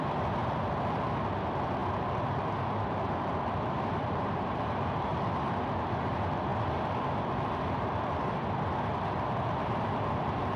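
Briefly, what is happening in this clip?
Passenger train running at speed across the Padma Bridge's rail deck, heard from an open coach window: a loud, steady rush of wheel-on-rail noise and moving air.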